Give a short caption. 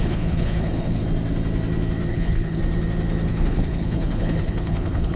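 Helicopter in flight heard from inside the cabin: a loud, steady drone of engine and rotors with a thin high whine over it.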